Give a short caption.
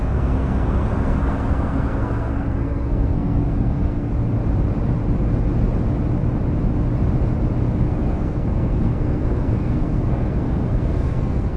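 A motorcycle under way in road traffic: its engine runs with a steady hum, and heavy wind rumble buffets the microphone.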